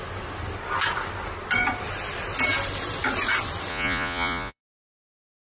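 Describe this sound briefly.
Spatula stirring grated coconut and sugar in a stainless-steel kadhai, scraping and clinking against the pan.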